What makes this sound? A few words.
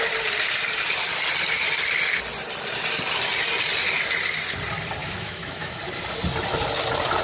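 toy train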